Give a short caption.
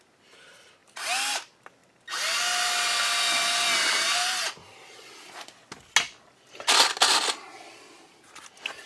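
Milwaukee cordless drill driving screws into a pressure-treated wood block, running in bursts. There is a short burst first.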